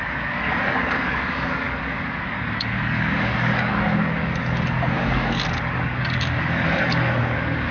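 Steady car cabin noise from inside a car: engine and road hum with a low drone that swells a little mid-way, and a few faint clicks.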